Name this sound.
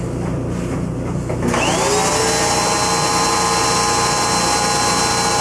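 vacuum cleaner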